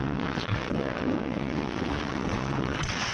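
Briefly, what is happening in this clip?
Irregular sharp cracks of hockey sticks and pucks, shots and pucks striking the goalie's pads and the boards, over the scraping of skates on the ice.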